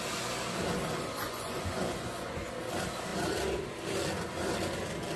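Canister vacuum cleaner running, its noise wavering in loudness as the nozzle is worked over the floor.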